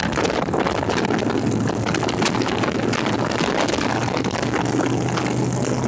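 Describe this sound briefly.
Motorcycle engine running steadily at road speed, with wind rushing over the phone's microphone.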